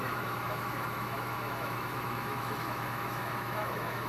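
HO-scale model freight train running over the track: a steady low hum with a rolling rumble.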